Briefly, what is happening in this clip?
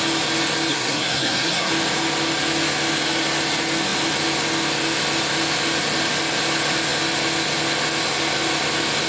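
DMS 5-axis CNC router running steadily as it cuts in 5-axis mode: a constant machine whine and hum, with a strong low tone that pulses slightly.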